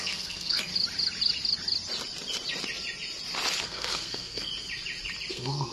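Insects trilling steadily with a high pulsing chirp about five times a second, and birds calling in short runs of falling notes. Brief rustling of leaf litter comes about halfway through and again toward the end, as mushrooms are pulled up by hand.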